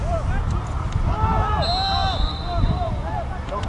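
Football players shouting to each other across the pitch, with one referee's whistle blast about two seconds in that holds briefly and fades.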